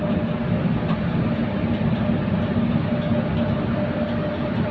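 Steady running noise inside the cab of a moving locomotive: a dense rumble with a constant hum and faint regular clicks.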